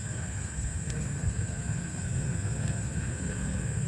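Night insects calling in a steady, unbroken high-pitched chorus over a low rumble, with a few faint clicks.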